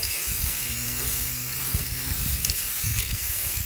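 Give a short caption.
Holts clear-coat aerosol spray can hissing in long passes over a car body panel.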